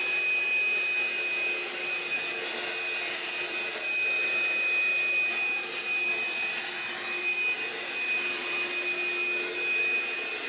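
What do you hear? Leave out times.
A motor running steadily and loudly.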